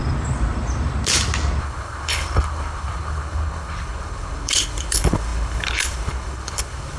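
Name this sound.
pistol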